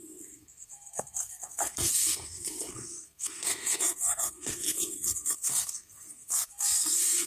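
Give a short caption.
Pencil sketching on paper.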